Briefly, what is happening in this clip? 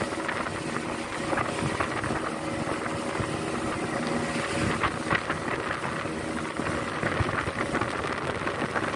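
A 75-horsepower speedboat's outboard motor running steadily at cruising speed, with water rushing past the hull and wind on the microphone.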